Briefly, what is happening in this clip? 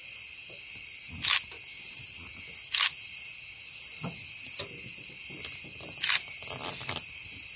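Night insects in the forest.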